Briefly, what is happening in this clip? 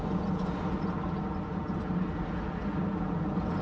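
Hyundai Grand Starex van on the move: steady engine hum and road noise heard from inside the cabin.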